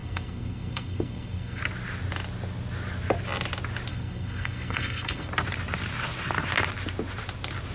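Small scattered clicks, knocks and short rustles from a near-silent stage performance, over a steady low hum in the recording.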